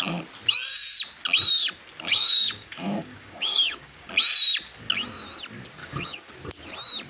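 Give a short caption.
Newborn piglet squealing over and over in short, high-pitched squeals while it is held and restrained: distress squeals.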